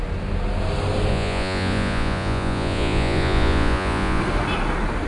Zhongxiao W. Rd., Taipei - walking in the Street
From Control Yuan to Taipei Station, Binaural recordings, Sony PCM D50 + Soundman OKM II